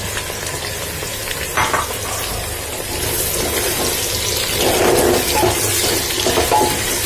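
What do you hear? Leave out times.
Sliced onions sizzling in hot oil in a pressure cooker.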